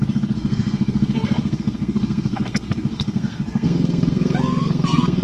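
A small engine running steadily with a fast pulsing beat, getting louder about three and a half seconds in. A few short, high rising calls sound over it.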